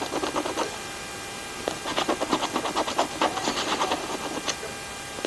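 Scratch-off lottery ticket being scratched: quick, faint rubbing strokes in two spells, with a pause of about a second between them.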